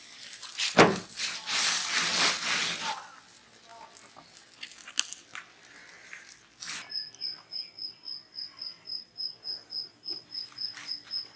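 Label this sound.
cricket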